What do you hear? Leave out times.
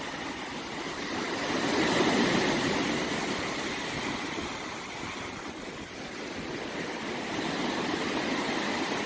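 Small sea waves breaking and washing up a sandy beach.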